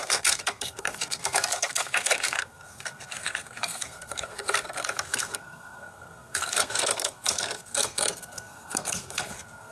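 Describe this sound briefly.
Plastic racetrack playset and a tiny die-cast Micro Machines race car being handled, rattling and clicking.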